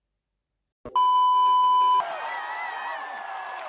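After about a second of silence, a loud steady beep tone, a single pitch near 1 kHz like a censor bleep, lasts about a second and cuts off abruptly. Live concert crowd noise with cheering follows.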